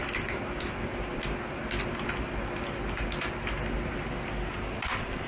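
Computer keyboard being typed on: irregular key clicks, a few to a second, with one much louder key strike about four and a half seconds in.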